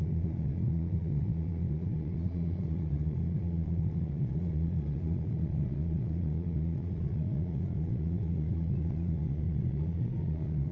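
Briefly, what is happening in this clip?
Jet airliner cabin noise beside the wing engine during landing: a steady deep rumble of engines and airflow.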